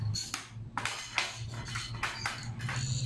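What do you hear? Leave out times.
Hand pop-rivet gun being squeezed again and again.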